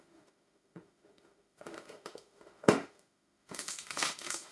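Metallic curling ribbon crinkling and rustling as it is pulled off a cardboard box, with one sharp click about three seconds in. The crinkling is loudest near the end.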